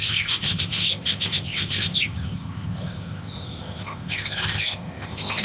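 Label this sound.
budgie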